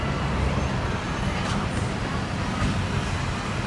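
Hong Kong double-decker electric tram running along its street track, heard from the upper deck: a steady low rumble of the motors and wheels on the rails, mixed with the surrounding street traffic.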